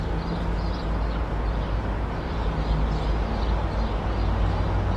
Berlin: Vermessungspunkt Friedelstraße / Maybachufer - Klangvermessung Kreuzkölln ::: 17.05.2011 ::: 18:03
Berlin, Germany